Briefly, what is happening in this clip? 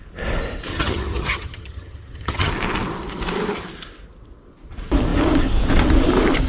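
Mountain bike ridden fast over dirt jumps.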